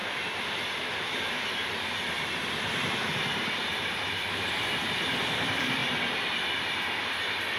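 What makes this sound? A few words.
train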